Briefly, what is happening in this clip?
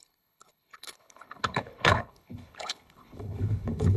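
Water sloshing and splashing in a shallow plastic tub as a hand sweeps through it and lifts a wet toy truck out, with dripping.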